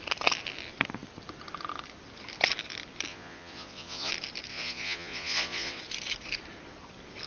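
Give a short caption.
Handling noise while unhooking a pike: irregular scratchy clicks and rustles of small pliers and the treble hooks of a topwater popper working loose from its jaw.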